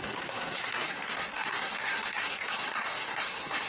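Audience applauding: a steady spatter of many hands clapping.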